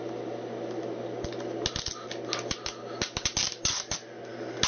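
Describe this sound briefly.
A plastic Blu-ray case and its cardboard slip cover being handled.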